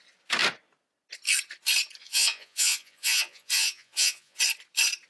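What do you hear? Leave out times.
Metal parts of a Barco BR-5 rammer being handled and worked loose by hand: scattered clinks, taps and scrapes.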